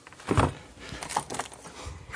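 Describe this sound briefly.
Clicks, crackles and rustles of a rigid clear plastic blister pack being snipped with flush cutters and pulled apart by hand.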